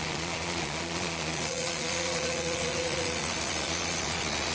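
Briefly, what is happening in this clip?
Band sawmill machinery running with a steady mechanical hum.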